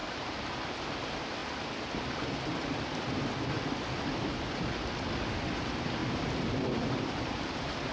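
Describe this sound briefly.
Steady rain with rolling thunder.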